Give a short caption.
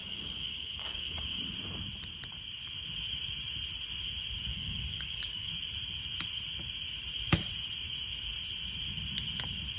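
A steady, high-pitched chorus of insects chirping.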